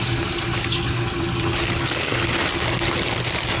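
A plastic zip-top bag of clear slime being handled: soft crinkling of the plastic with wet squishing from the slime inside, busier in the second half.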